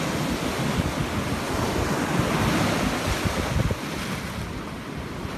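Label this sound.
ocean waves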